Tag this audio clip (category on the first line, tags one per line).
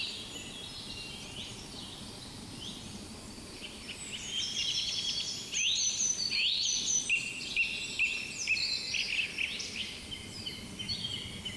Soundscapes > Nature
Dendrophone
nature
field-recording
weather-data
modified-soundscape
natural-soundscape
raspberry-pi